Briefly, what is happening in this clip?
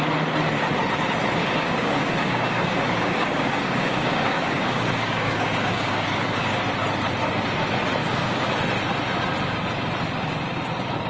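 Quad bike (ATV) engine running on the move, its note rising and falling several times as the throttle opens and closes.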